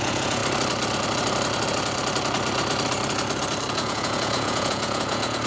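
Derbi Senda's two-stroke engine idling steadily through a Yasuni expansion-chamber exhaust, a fast even beat with no change in speed.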